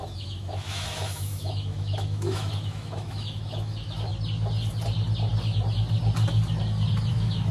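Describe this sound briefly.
Chickens clucking around a pig pen while pigs eat pellet feed at the trough.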